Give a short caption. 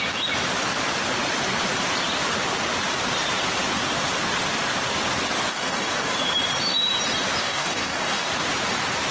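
A small forest brook rushing and splashing steadily over mossy rocks.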